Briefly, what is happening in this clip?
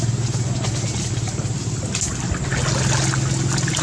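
Baby monkeys splashing and paddling in pond water.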